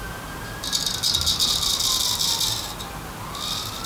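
Thomas Turner straight razor cutting two days' stubble on the cheek: a crisp crackling stroke of about two seconds, then a shorter one near the end. The edge sounds fine, a sign that it cuts well without rehoning.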